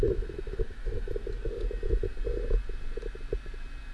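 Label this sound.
camera handling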